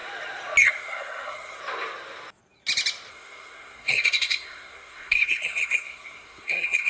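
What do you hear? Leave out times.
Jacobin cuckoo (pied cuckoo) calling.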